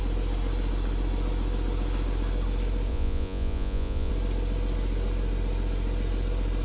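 A fishing boat's inboard engine running steadily, a deep, even drone that does not change.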